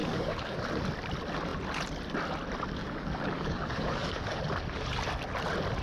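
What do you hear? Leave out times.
Choppy sea water sloshing and splashing right at the microphone as the camera rides the surface, with wind buffeting the mic.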